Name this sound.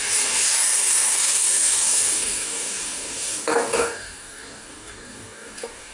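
pouring sugar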